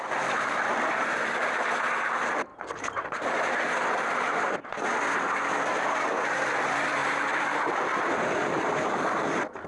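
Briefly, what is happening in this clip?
Pressure washer running, its pump motor humming under the hiss of the water jet blasting dirt off a bicycle's wheels and frame. The spray cuts out briefly several times between long bursts.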